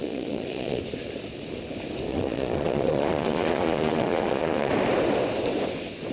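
Skis hissing and scraping through soft, chopped-up snow during turns, with wind rushing over the microphone; the snow noise swells loudest around the middle.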